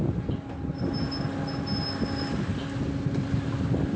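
A machine motor running with a steady low hum over rumbling noise, with a faint high whine that comes and goes between about one and two and a half seconds in.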